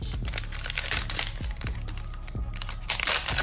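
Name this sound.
foil wrapper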